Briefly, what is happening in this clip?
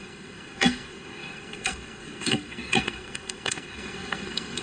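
A knife chopping a green bamboo stalk: about seven sharp, separate blows.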